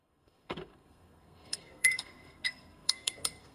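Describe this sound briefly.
A soft thump.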